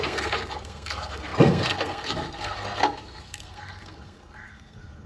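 A ladle stirring and sloshing thin spiced liquid in a large metal pot, with a few knocks. The stirring dies away about three seconds in.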